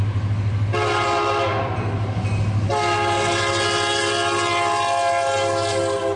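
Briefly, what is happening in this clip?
Union Pacific SD70M diesel locomotive's air horn blowing for a road crossing.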